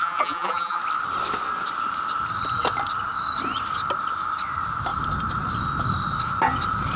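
Split firewood logs knocking together, two sharp knocks: one as a log is tossed, and one near the end as a log is laid on the stack in a steel fire ring. Under them are a steady high-pitched drone and birds chirping.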